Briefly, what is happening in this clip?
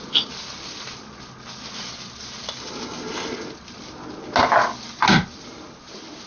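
Palette knife scraping and dabbing oil paint, a soft rasping that comes and goes.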